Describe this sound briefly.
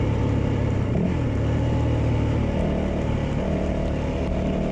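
Yamaha 450 dirt bike's single-cylinder four-stroke engine running under way.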